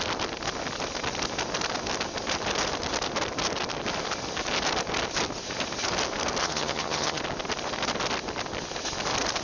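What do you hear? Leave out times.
Heavy wind buffeting the microphone held at the open window of a moving passenger train, over the train's running noise on the track.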